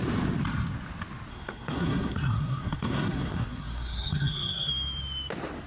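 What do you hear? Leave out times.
Aerial fireworks display: a rapid, uneven series of shell bursts, each a sharp bang with a low rumbling tail. Several whistles drop steadily in pitch, often overlapping.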